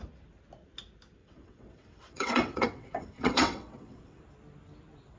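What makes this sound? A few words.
screwdriver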